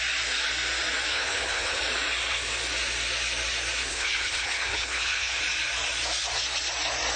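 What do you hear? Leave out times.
Compressed air hissing steadily from an air-compressor blow gun, blasting dust out of a desktop computer's CPU cooler fan and heatsink.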